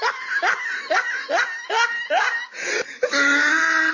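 A person laughing hard in quick, high-pitched bursts, about three a second, breaking into a longer drawn-out cry about three seconds in.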